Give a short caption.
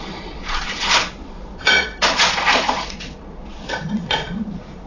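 Crisp toasted bread sticks being lifted off a paper-lined baking tray and stacked on a ceramic plate: dry scraping and light clatter of hard toast on the plate in several separate bursts.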